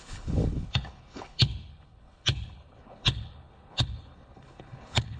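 Wooden caulking mallet striking a caulking iron held in the plank seams of a wooden hull: a series of sharp, ringing knocks, about one every three-quarters of a second.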